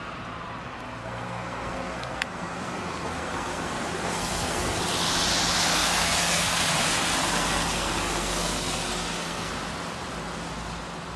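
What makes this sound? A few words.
fire truck siren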